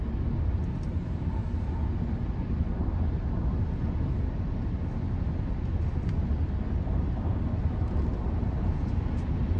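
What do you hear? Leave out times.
Road noise inside a car's cabin at freeway speed: a steady low rumble.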